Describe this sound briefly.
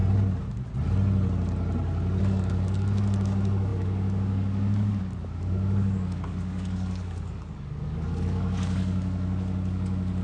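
Pickup truck engine running as the truck moves slowly.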